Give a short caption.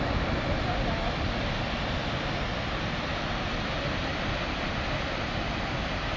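Waterfall on the McCloud River: a steady rush of falling and churning water.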